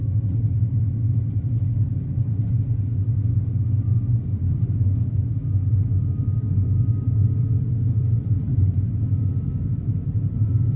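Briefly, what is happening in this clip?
AKN VTA diesel railcar running under way, a steady low rumble with faint whining tones that rise slowly in pitch as it gathers speed.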